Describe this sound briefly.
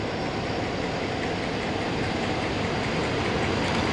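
WCRC Class 47 diesel locomotive 47237 approaching and running through the station hauling a rake of coaches.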